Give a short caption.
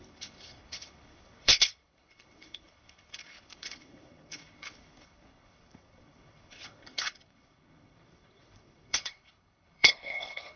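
Stainless steel pressure cooker pot and its lid, with a folding steel firebox stove, being handled: scattered sharp metal clanks and clinks, some ringing briefly.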